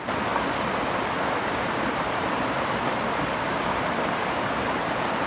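Mountain stream rushing over a run of small cascades, a steady rushing of water that grows louder about a third of a second in.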